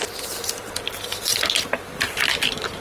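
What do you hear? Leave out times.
Raw ground-meat filling with chopped garlic chives and leek being kneaded by hand in a glass bowl.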